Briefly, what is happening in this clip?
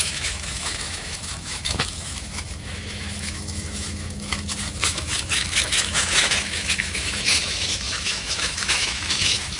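Dry fallen leaves crackling and rustling underfoot as a sheep and dogs move about and scuffle on them, an irregular run of crunches.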